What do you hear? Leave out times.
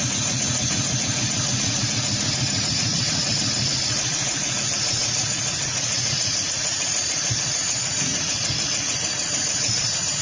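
Heavy-duty automatic pattern sewing machine stitching through thick layered webbing: a steady, fast run of needle strokes.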